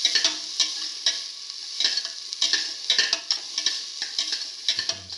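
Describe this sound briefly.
Sliced onions and shallots sizzling in hot oil in a stainless steel pan, stirred with many quick scraping strokes against the pan.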